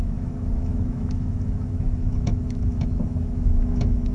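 Steady low rumble and constant hum of the fishing boat's motor, with a few faint clicks over it.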